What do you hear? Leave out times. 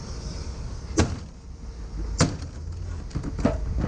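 Vehicle driving, a steady low road rumble, broken by about six sharp knocks or clunks at irregular intervals.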